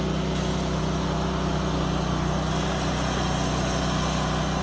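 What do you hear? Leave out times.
Riding lawn mower's engine running steadily at an even speed while the mower is driven along.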